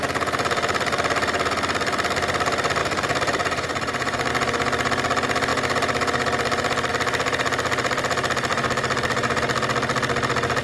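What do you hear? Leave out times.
Jensen 25G model steam engine running steadily at speed: a fast, even mechanical clatter with a steady hum underneath.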